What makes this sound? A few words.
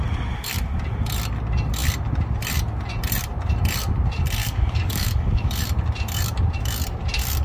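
ratchet wrench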